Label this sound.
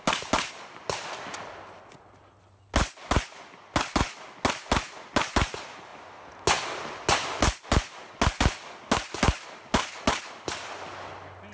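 pistol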